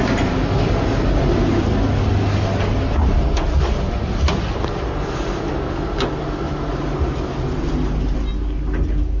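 Old Hitachi elevator's centre-opening sliding doors opening and later closing, over a steady low hum. There are a few knocks, the loudest about three seconds in, and a thump as the doors shut near the end.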